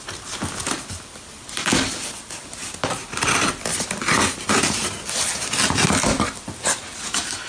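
Knife blade slicing along the packing tape on a cardboard shipping box, with scraping and tearing strokes as the tape parts and the flaps are pulled open. A sharp knock comes about one and a half seconds in, and the loudest scrape comes about six seconds in.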